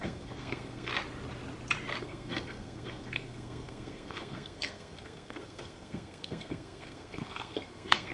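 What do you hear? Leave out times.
Wet chewing and lip smacks of people eating spicy goat head (isi ewu) with their hands. A run of short sharp smacks and clicks.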